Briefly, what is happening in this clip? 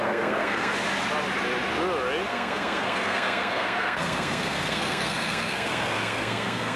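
Street traffic: a steady wash of passing car noise.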